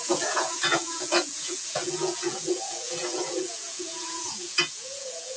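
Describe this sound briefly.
Metal spatula stirring and scraping in a stainless-steel wok, with repeated sharp clinks against the pan over the faint sizzle of ground spice paste frying.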